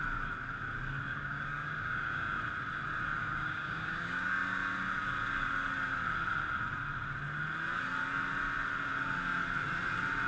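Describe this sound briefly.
Snowmobile engine heard from the rider's own seat, running at speed.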